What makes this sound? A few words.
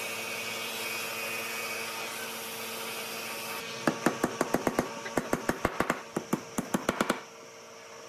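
dowel hammering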